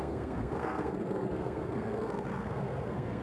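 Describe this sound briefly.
F-16 Fighting Falcon fighter jets taking off and climbing away, their jet engines loud and steady, with whooshing tones that sweep up and down as the aircraft pass.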